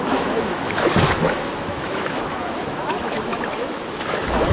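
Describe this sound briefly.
River water rushing and splashing around inner tubes.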